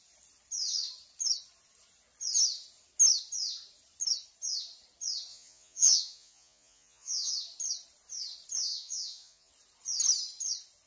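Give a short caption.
Female white-eye (pleci) calling.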